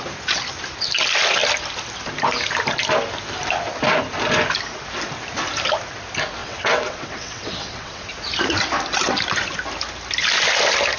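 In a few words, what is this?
water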